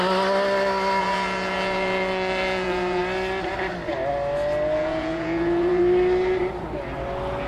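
Ferrari Enzo's V12 launching hard from a standstill with the rear tyres spinning, then accelerating away through the gears: the engine pitch climbs, drops at upshifts about three and a half and six and a half seconds in, and climbs again each time.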